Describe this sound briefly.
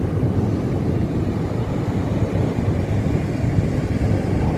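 Sea waves breaking and washing over a rocky shore.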